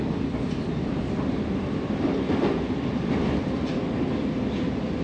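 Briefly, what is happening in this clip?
Moscow Metro 81-760/761 'Oka' train car running steadily at speed, heard from inside the car: a loud, even rumble of wheels and running gear with irregular sharp clicks from the wheels passing over rail joints.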